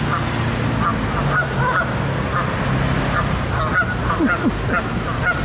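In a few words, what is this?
goose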